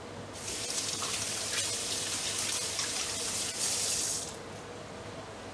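Kitchen tap running into the sink as hands are rinsed under it: a steady rush of water that starts about half a second in and is turned off after about four seconds.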